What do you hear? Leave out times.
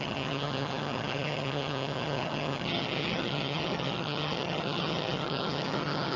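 Handheld gas torch burning with a steady rushing flame as it heats the carburettor body.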